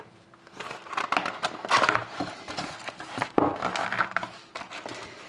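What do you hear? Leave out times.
A cardboard trading card box being handled and opened by hand: several short bursts of scuffing, tapping and scraping as the lid flap is worked loose and lifted.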